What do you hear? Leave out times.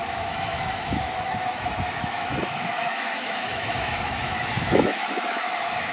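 LNER Class A4 Pacific steam locomotive rolling slowly into the platform.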